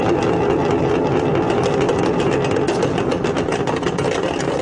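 An object spun on a large round metal tray, rattling and rumbling steadily with rapid irregular clicks for about five seconds, then stopping.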